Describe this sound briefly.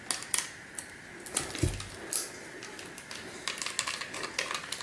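Small precision screwdriver backing out the tiny screws that hold a circuit board inside a laptop optical drive's metal cover: light, irregular clicks and metallic ticks.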